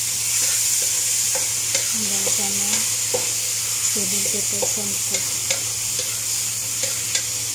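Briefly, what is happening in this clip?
Shrimp frying in hot oil in a wok, sizzling steadily, with a wooden spatula tapping and scraping against the wok as they are stirred.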